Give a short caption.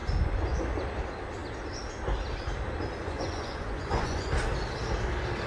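Low rumble of a Nishikigawa Railway NT3000 diesel railcar approaching the station, with faint short high chirps over it.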